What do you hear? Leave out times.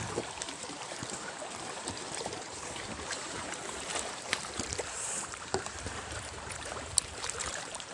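Sea water lapping and trickling against a small boat, a steady soft wash with occasional light clicks.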